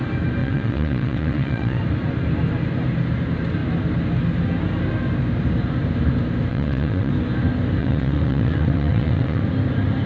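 Steady low drone of engine and road noise heard from inside a moving vehicle at cruising speed, with a faint even engine hum.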